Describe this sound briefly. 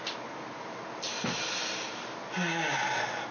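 Small clicks and taps of a vape atomizer and box mod being handled on a tabletop after the coil has been dripped with e-liquid.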